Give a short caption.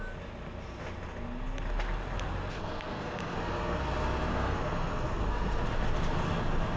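Mercedes-Benz Citaro C2 city bus standing with its engine running.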